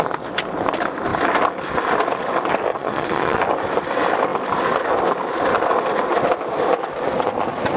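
Skateboard wheels rolling over rough concrete pavement with a steady crackling grind. Near the end comes a sharp clack as the board is popped into an ollie, and the rolling noise drops away while it is in the air.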